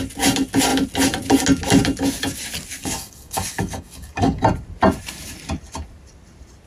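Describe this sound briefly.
Close metal-on-metal scraping and clicking as a small steel pin is worked into a hole in a painted metal frame.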